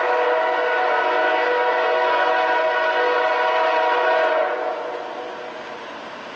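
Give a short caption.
BNSF diesel locomotive's multi-chime air horn sounding two long blasts, a shorter one and a long one, the standard grade-crossing signal.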